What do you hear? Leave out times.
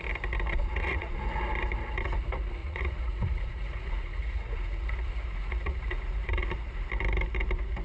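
Sailing yacht under way: water rushing and splashing along the hull with a low rumble of wind on the microphone.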